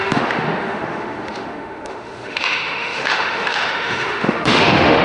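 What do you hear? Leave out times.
Ice-rink sounds: hockey skate blades scraping the ice, with sharp cracks of sticks and pucks echoing through the arena.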